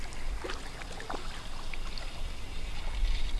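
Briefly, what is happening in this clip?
Open-water boat ambience: a steady low wind rumble on the microphone and small water trickles and laps against the hull, with scattered faint ticks.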